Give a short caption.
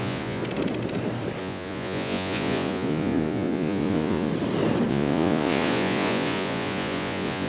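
Ocean surf washing onto the shore, with wind buffeting the microphone.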